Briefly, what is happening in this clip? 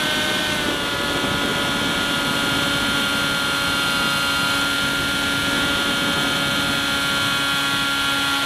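Small electric motor and propeller of an EPP foam FPV plane running in flight, heard close up from on board over a steady rush of air.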